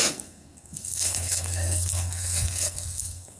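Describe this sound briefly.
Rustling, crackling noise in uneven bursts.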